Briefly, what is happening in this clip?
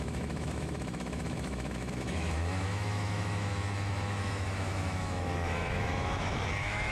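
Racing kart engine heard from the driver's seat, running at low revs.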